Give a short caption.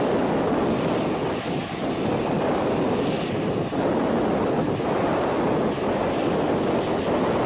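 Rolls-Royce Trent XWB turbofans of an Airbus A350-1000 at low power as the airliner taxis and turns close by: a loud, steady jet rush.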